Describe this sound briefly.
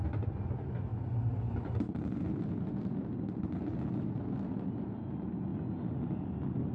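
Distant fireworks display: a continuous rumble of overlapping bursts.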